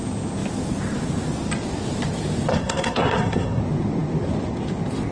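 Skis and ski poles clattering: a quick run of hard knocks about two and a half seconds in, over a faint steady outdoor background noise.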